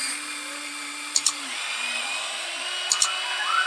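Huina 1593 RC excavator's electric motors whining as the arm and bucket dig sand, the pitch holding steady and stopping or gliding as each movement starts and ends. Two sharp double clicks, about one and a half seconds in and about three seconds in.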